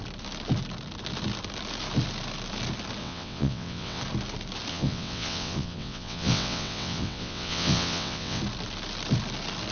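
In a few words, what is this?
rain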